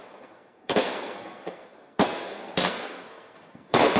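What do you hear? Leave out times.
"Golden Fox" aerial firework going off overhead.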